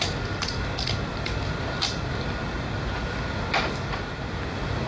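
Protective tape being peeled off an HP 302 ink cartridge: a handful of short crackles and clicks from the plastic film and the handled cartridge, the loudest about two seconds in and again near four seconds.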